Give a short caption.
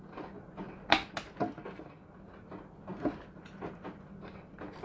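Scattered small clicks and taps of plastic and wire being handled as wire leads and small plug connectors are fitted to the circuit board inside an opened drone remote controller's plastic shell. A faint steady low hum runs underneath.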